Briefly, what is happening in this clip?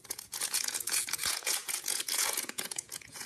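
Foil wrapper of a 2018-19 Upper Deck MVP hockey card pack being torn open and crinkled by hand.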